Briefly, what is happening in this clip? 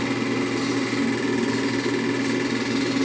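Film projector running with a steady mechanical whirr from its motor and film-advance mechanism.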